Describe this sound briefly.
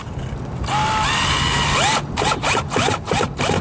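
Cordless drill driving a 4-inch screw through a tile ridge cap into the wooden ridge board: a short burst.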